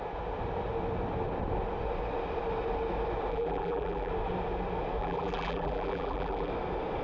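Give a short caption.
SNCB AM08 (Siemens Desiro ML) electric multiple unit arriving along the platform.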